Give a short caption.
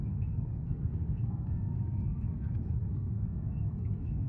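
Cabin noise of an Airbus A330-300 landing: a steady low rumble of engines and airflow.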